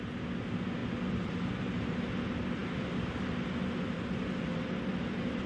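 Werden P-127 outdoor warning siren sounding its steady single-tone alert: a low, steady tone over a heavy rushing noise.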